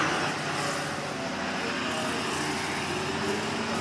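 Pressure washer running: its pump motor drones steadily while the water jet hisses against a truck's front grille and engine bay.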